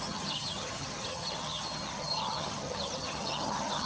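Small birds chirping repeatedly over a steady outdoor hiss, with faint low rustling and tearing from horses cropping grass.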